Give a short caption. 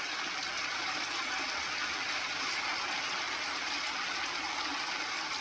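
Rain falling on a vehicle's windscreen and roof, heard from inside the cabin as a loud, steady hiss.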